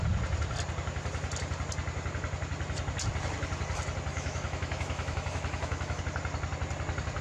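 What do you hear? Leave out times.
A small engine running steadily with a fast, even low pulse.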